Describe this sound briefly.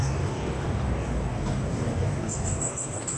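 Caged songbird giving a rapid high trill of about ten quick notes.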